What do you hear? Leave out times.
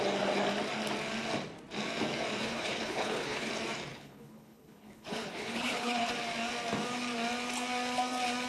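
Handheld stick blender running in a glass bowl of carrot cake batter, blending in the flour and breaking the grated carrot down finer.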